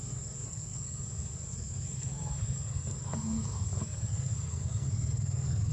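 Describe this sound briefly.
Insects droning steadily at a high pitch over a low rumble, with a few faint short chirps and clicks.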